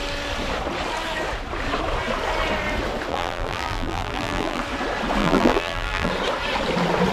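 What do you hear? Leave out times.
Small waves lapping on a pebbly lakeshore, with wind rumbling on the microphone.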